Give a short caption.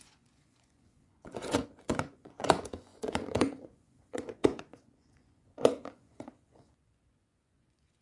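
Thin plastic sheets and a plastic storage box crinkling and crackling as they are handled. Faint rustles come first.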